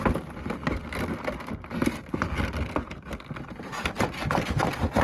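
Cardboard box and clear plastic packaging tray being handled and pulled at, with irregular crackles, clicks and knocks as the stuck tray is worked against the box.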